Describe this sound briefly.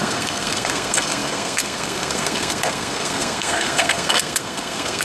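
Thick steel plates of a flat-pack folding wood stove clinking and scraping against each other as they are slotted together, in irregular sharp clicks.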